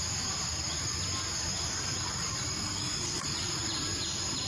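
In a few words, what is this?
insects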